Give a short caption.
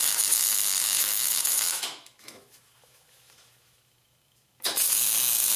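MIG welder laying weld beads on steel.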